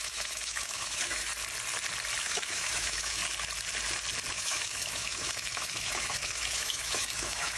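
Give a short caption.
Shallots and garlic sizzling in hot oil in a stainless-steel pot.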